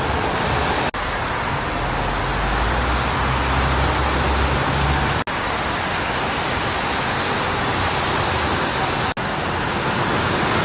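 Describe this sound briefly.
Freeway traffic on a wet road: a steady hiss of tyres throwing spray, with the low drone of passing semi-truck engines in places.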